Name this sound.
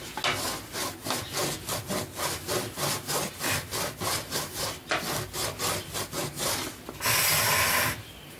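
rolling pin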